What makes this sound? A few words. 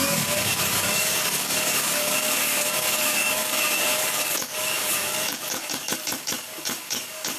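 nail gun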